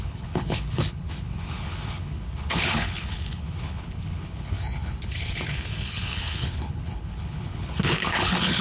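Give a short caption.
Coarse granular potting mix being scooped by hand from a foil tray and poured into a terracotta pot: short bursts of gritty crunching and rattling grains.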